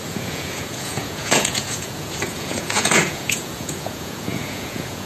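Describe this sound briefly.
Pages of a spiral-bound comic book printed on heavy 300 g paper being turned by hand.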